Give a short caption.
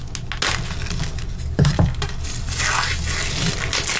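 Dyed gym chalk chunks crushed and crumbled between bare hands: dry crunching with many irregular sharp snaps and crackles.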